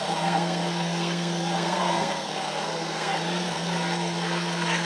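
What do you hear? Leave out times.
Dash cam audio of slow stop-and-go traffic.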